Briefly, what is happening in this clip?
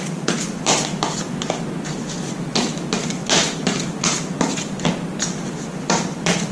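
A tarot deck being shuffled by hand.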